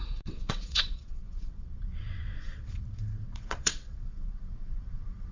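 A few light clicks and knocks of small makeup containers being handled and set down, with a short rustle a little over two seconds in.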